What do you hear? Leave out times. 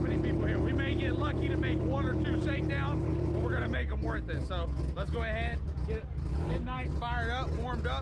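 An engine running steadily at idle nearby.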